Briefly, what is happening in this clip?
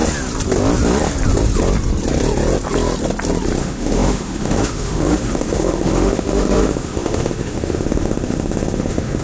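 Trials motorcycle engine running under load, revving up and dropping back repeatedly as it is ridden over dirt and rocks.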